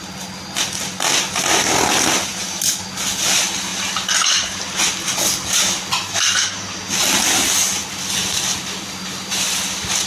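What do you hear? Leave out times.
Bubble wrap crinkling and rustling in irregular crackles as sheets are pulled out, wrapped around a package and cut with scissors.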